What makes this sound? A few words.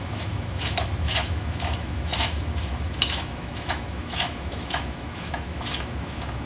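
screws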